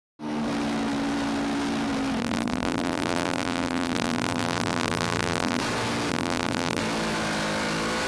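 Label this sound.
motorcycle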